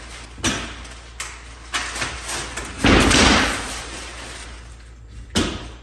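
Polyethylene plastic film crinkling as it is pulled off and bunched up, with sharp knocks and clacks of bar clamps being handled on a hardwood floor. The loudest stretch of rustling and knocking comes about three seconds in.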